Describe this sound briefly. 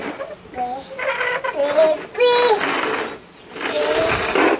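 A toddler's wordless vocalizing: drawn-out, high-pitched whiny calls that slide in pitch.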